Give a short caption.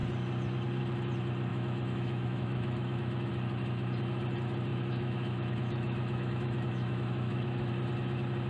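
Motorboat engine running steadily while the boat cruises, an even hum that holds one pitch.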